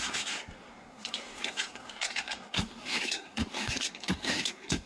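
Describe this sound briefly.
A hand digging tool striking and scraping into hard, stony ground.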